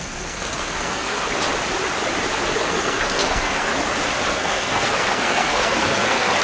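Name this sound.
river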